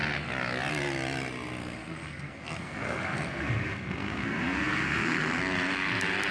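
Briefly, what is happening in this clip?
Several motocross dirt bike engines racing on the track, their overlapping revs rising and falling in pitch as the riders work the throttle through jumps and turns.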